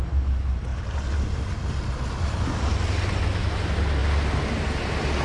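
A RIB boat running at speed: a steady low engine drone, with wind buffeting the microphone and water rushing past the hull.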